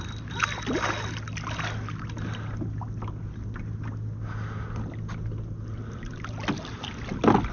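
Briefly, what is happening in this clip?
Hooked redfish splashing at the surface beside a kayak as it is reeled in and gripped, with scattered knocks against the kayak.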